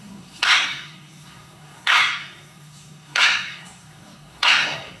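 Wooden kobudo staffs striking each other in a paired drill: four sharp clacks about one every 1.3 seconds, each ringing briefly.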